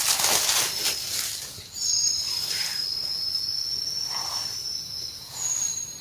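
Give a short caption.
Forest ambience.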